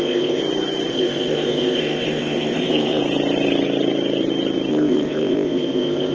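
A passing engine, growing louder over several seconds and then fading, over a steady high thin whine.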